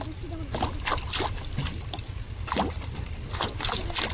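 Water splashing, dripping and plopping around a plastic bottle fishing float as it bobs and tips in the water, its neck dipping under the surface. The small splashes come irregularly, several a second at times.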